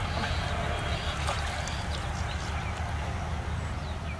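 A steady low rumble with light splashing of water as a hooked fish thrashes at the surface of a small pond.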